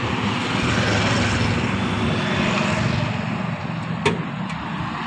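Road traffic passing: motorcycles and cars going by on a highway, a steady rush that swells about a second in and eases later. Two short clicks a little past four seconds in.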